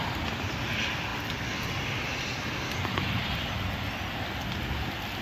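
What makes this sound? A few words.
wind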